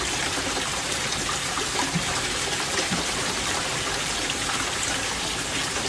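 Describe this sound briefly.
Steady trickle of running water.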